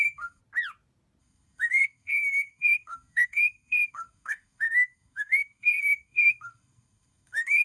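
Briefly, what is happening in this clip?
Lutino cockatiel whistling a tune: about six phrases of clear whistled notes that rise and dip in pitch, separated by short pauses.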